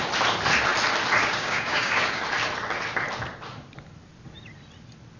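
Audience applauding, many hands clapping together, dying away about three and a half seconds in.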